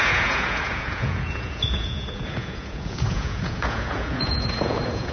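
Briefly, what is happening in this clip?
Table tennis balls ticking off bats and tables in a sports hall: a few sharp, separate clicks.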